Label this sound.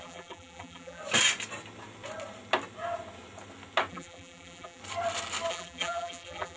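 screwdriver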